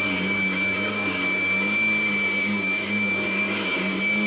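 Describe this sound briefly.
Vacuum cleaner running steadily with its mattress-cleaning head on a bed mattress: a constant motor hum under a high, steady whine.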